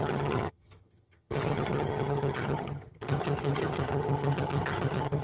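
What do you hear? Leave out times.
Electric sewing machine, a Singer Fashion Mate, stitching in three runs of rapid, even needle strokes.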